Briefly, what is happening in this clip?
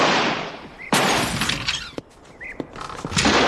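Gunshots in a shootout, about twenty over the stretch at uneven spacing, sometimes two or three in quick succession. Each is a sharp crack with a long echoing tail.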